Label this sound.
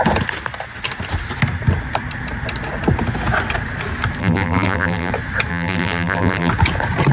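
cordless screwdriver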